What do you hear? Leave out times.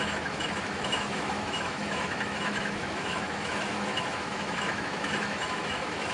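Small refractory castable mixer running steadily, its paddles churning the castable with a continuous fast mechanical rattle.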